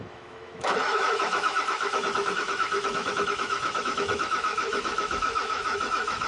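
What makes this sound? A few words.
diesel engine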